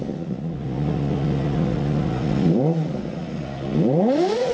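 Kawasaki ZX-25R 249 cc inline-four idling through a Two Brothers carbon slip-on exhaust, blipped briefly about three seconds in and revved higher near the end, the pitch rising and falling back to idle. The note through this pipe is fairly tame.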